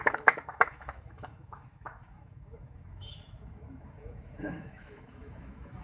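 A few people clapping, stopping about half a second in; then small birds chirping with short, high, falling notes, repeated over and over.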